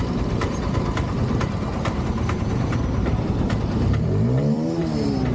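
Motorcycle engine running at low speed while riding slowly, with one throttle blip about four and a half seconds in that makes its pitch rise and fall.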